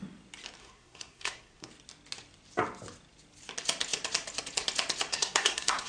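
A deck of Lenormand cards shuffled by hand: a few scattered card snaps and slides, then from about halfway a fast, steady run of clicking as the cards are riffled through quickly.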